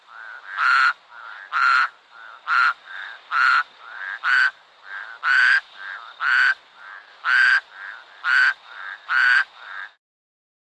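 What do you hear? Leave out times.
Frogs croaking in several spliced recordings. First comes a run of repeated croaks.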